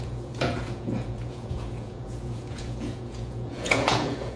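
Paper food wrappers rustling and a few light knocks at a kitchen table, with a louder rustle near the end, over a steady low hum.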